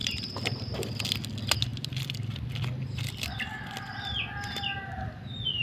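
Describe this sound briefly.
Backyard fowl.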